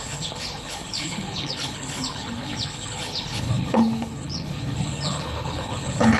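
Peeled mango set down into a stainless steel bowl: a sharp knock with a brief metallic ring about three and a half seconds in, and a second, softer knock with ring near the end as tomatoes go into the bowl. Small birds chirp faintly throughout.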